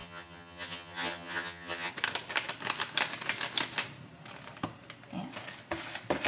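Ground pepper being shaken from a shaker over raw fish: a fast run of small sharp rattling clicks for a few seconds, then softer scattered clicks and handling sounds.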